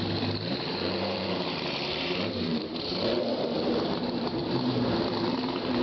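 Classic racing car engines running at low speed, with one engine revved up and back down a couple of times over others idling steadily.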